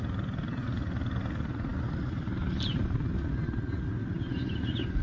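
Steady low outdoor rumble, with a few brief, falling high chirps about two and a half seconds in and again near the end.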